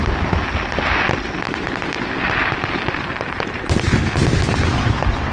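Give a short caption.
Aerial fireworks display.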